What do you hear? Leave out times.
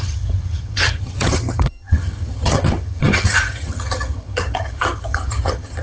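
Scattered clicks and light knocks of hands handling plastic and metal parts on a small snowblower engine during carburetor removal.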